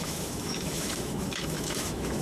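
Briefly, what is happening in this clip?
Socket wrench tightening flywheel bolts: many sharp metallic clicks and clinks, irregularly spaced, as the socket goes onto each bolt and the wrench is worked.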